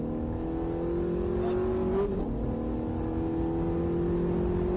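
Ferrari F430's V8 engine pulling hard under acceleration, heard from inside the cabin. Its pitch drops at an upshift right at the start and again about two seconds in, climbing steadily after each.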